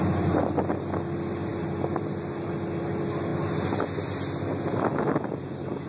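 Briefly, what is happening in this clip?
Lobster boat's engine running steadily under way in heavy seas, with strong wind buffeting the microphone and the rushing wash of the hull through the waves. A few sudden louder gusts come and go.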